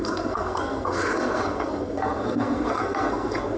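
Eating by hand: chewing, with fingers mixing rice on a steel plate, heard as a string of short, wet clicks.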